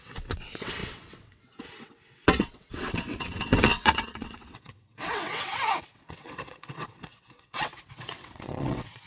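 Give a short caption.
Dishes, cookware and utensils being handled during meal preparation: irregular clinks, knocks and scrapes with short pauses between them.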